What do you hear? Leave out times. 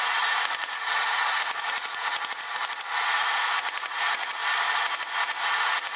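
Ball-pein hammer striking a red-hot mild steel bar on an anvil in quick runs of blows, with a high metallic ring after several runs, over a steady hiss. The blows are rounding the bar's end into a ball.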